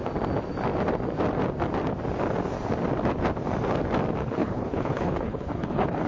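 Heavy wind buffeting on the microphone of an electric scooter moving at road speed: a loud, gusting rumble that covers any sound from the quiet electric motor.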